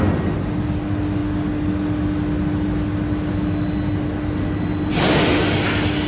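Bombardier metro train standing at the platform: its sliding doors shut with a thud at the start, then a steady hum with a held low tone. About five seconds in, a loud hiss of air sets in just before the train moves off.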